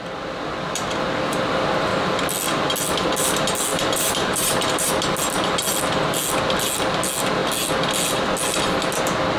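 Ratchet wrench clicking in quick back-and-forth strokes, about two a second, as a nut is run down on the steel frame, over a steady hum.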